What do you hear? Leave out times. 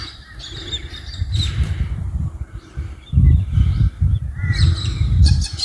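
Wild birds calling, a run of short falling calls repeated over and over, over a low, uneven rumble of wind on the microphone.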